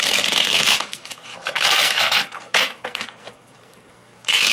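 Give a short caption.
Trading cards being shuffled by hand in about six short bursts.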